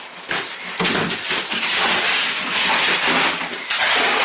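Loud, continuous clatter and knocking of a busy fish market, as plastic fish crates, ice and insulated fish boxes are handled.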